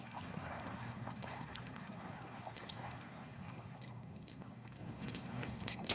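Scuffing and crunching of movement on stony ground: faint scattered scuffs, then a short cluster of loud, sharp crunches near the end.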